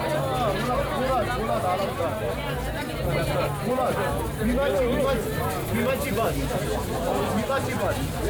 open restaurant area on place Jemaa El Fna, sound of steam and cooking pots, kitchen and restaurant ambience
(Sony PCM D50, OKM2)
Morocco, 24 February 2014